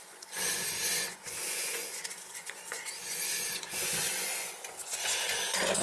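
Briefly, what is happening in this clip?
Hand tools scraping and clicking at the rusted closet-bolt nuts on a toilet's base: irregular scraping and rubbing broken by sharp clicks and knocks, a handful of them much louder.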